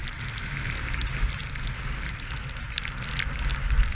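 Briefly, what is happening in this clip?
Snowboard sliding through snow, with wind rumbling on the action camera's microphone.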